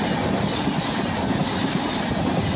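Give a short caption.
Diesel-hauled intercity express train passing close by, its wheels clattering on the rails.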